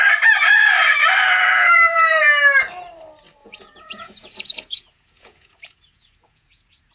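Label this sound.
chicken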